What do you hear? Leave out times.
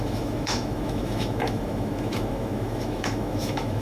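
Magic: The Gathering trading cards being handled and laid down one by one on a playmat: a handful of soft, irregularly spaced clicks and snaps as cards are slid off the stack and placed.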